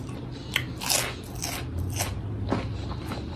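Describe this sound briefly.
Fried pork rinds being bitten and chewed, with irregular crisp crunches.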